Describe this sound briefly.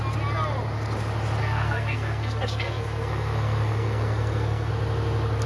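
Tour boat's engine running with a steady low drone, with passengers' voices chatting over it.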